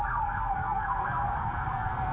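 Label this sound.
siren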